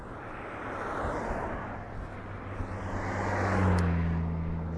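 Road traffic: cars passing with two swells of tyre and road noise, then a steady low engine hum from a nearby vehicle that dips slightly in pitch about three and a half seconds in.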